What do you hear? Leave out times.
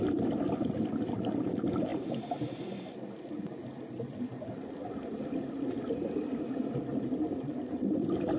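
Underwater sound of scuba breathing through a regulator.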